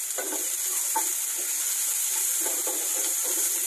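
Chopped onions sizzling in hot oil in a nonstick kadai, with a wooden spatula stirring and scraping them in short, irregular strokes.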